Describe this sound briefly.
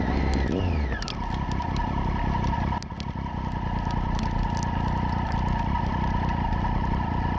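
Triumph Daytona 675 inline-three engine through a baffle-less Arrow exhaust.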